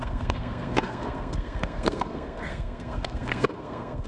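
Tennis ball struck back and forth by racquets in a rally: several sharp hits and bounces roughly a second apart, over the low steady murmur of an arena crowd.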